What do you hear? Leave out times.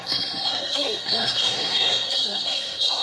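A basketball being dribbled on a hardwood gym floor during play, with players and spectators calling out and the sound echoing around the gym.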